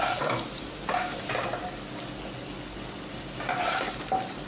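Cashews and raisins sizzling in ghee in a nonstick pan, with a spatula scraping and knocking against the pan several times as it scoops them out.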